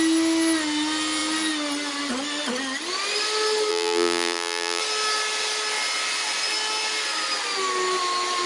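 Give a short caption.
A Ryobi handheld router running on a flattening sled, its bit cutting across the wood; its steady high whine sags in pitch several times as the bit takes load, and recovers between passes.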